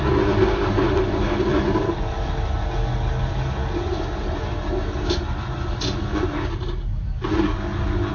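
Repaired Braun MultiQuick 3 citrus juicer (type 4161), its 20-watt motor and gear train running with a steady hum while the cone is pressed down. It stops briefly about seven seconds in and starts again, the juicer now working and turning in both directions.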